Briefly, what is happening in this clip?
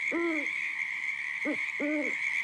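Owl-like hooting: about seven short calls, each rising and falling in pitch, over a steady high-pitched drone.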